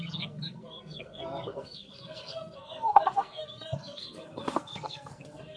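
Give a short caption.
Young game-fowl chickens calling.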